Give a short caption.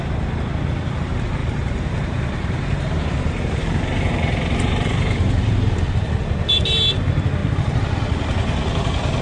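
Steady rumble of motor traffic.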